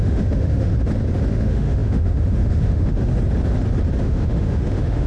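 Kawasaki Z400 parallel-twin motorcycle ridden at speed: steady wind noise on the rider's microphone with the engine running underneath.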